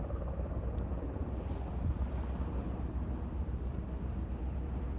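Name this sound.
ship engine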